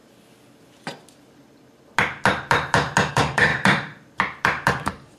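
Claw hammer tapping a blunted nail used as a punch into a Type 81 rifle bolt, driving out the firing pin retainer pin. One light tap about half a second in, then a quick run of about eight taps at roughly four a second, a short pause and three more.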